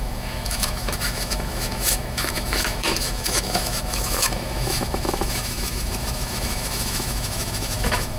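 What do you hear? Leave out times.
Plastic shaker of ground black pepper handled and shaken over a stainless steel pot of water: faint scratchy taps and rustles.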